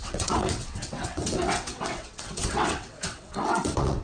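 Two puppies, a cockapoo and a French bulldog–pug cross, play-fighting: short dog noises about twice a second, with light clicks, and a sharp knock about four seconds in.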